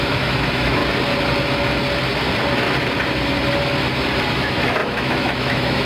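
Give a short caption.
Kobelco SK200 Geospec hydraulic excavator's diesel engine running steadily as the machine works a soil pile, with a higher-pitched tone that comes and goes over the engine note.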